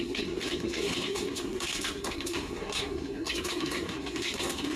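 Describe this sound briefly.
Metal handcarts loaded with tubs of grain rattling and clinking as they are pushed over concrete, with many small knocks over a steady rolling rumble.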